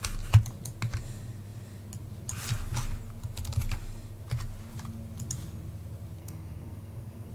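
Clicks from a computer keyboard and mouse: irregular keystrokes and clicks, busier in the first half and sparse after, over a faint steady low hum.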